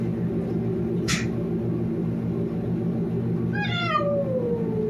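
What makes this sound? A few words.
cat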